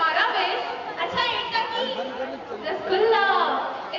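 A woman's voice over a microphone and loudspeaker, with crowd chatter behind it.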